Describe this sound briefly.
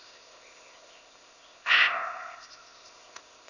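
Roe deer barking.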